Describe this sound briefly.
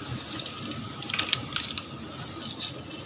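Scattered light clicks and taps as a bowl of ghee-fried cashews and raisins is emptied into a large aluminium pot of thick payasam.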